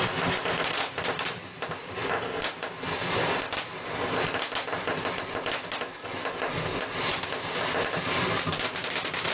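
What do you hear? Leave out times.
Firework fountains from a Dancing Red Devil 'Strikeforce' selection box, hissing and crackling with rapid popping sparks.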